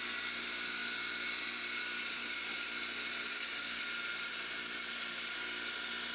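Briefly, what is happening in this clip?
Bench grinder running a wire wheel, with a painted metal door hinge held against it to strip the paint: a steady, high-pitched whir and scratch.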